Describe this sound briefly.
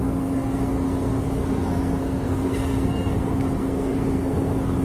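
Steady, loud drone of heavy machinery: one constant hum over a low rumble, with no rise or fall.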